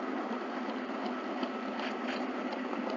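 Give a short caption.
HO scale model train running along the track, a steady mechanical whir of the small motor, gears and wheels.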